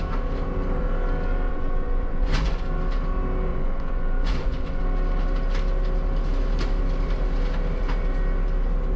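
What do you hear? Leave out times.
Heavy tracked diesel land-clearing machine running steadily, with sharp knocks and cracks scattered through it.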